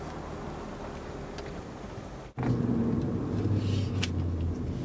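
Car engine and road noise heard inside the cabin: a steady low rumble that cuts off sharply about two and a half seconds in and comes back louder, as the car is driven.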